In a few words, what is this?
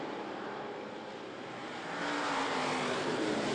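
race cars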